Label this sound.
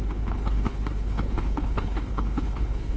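computer mouse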